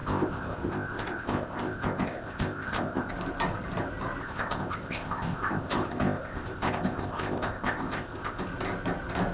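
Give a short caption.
Fan parts and hand tools being handled during assembly.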